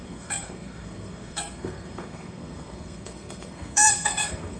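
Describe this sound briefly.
Short high squeaks from a spiky light-up toy ball as a cockatoo bites it: single squeaks early.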